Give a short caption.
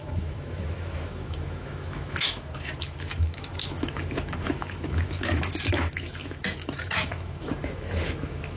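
Close-up eating sounds: sea snail shells clicking and clinking against a glass bowl while a spoon scrapes it, with wet chewing in between. A steady low hum runs underneath.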